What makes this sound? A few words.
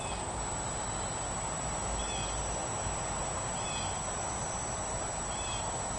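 bird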